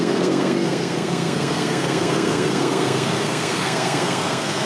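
Steady low rumble of distant traffic, with no distinct events.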